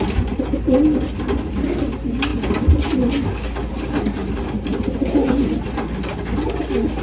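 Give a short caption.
Racing pigeons cooing continuously in a loft, the coos overlapping in a steady wavering chorus, with scattered light clicks and rustles.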